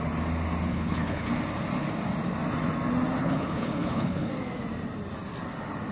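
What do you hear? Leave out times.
A motor vehicle's engine running.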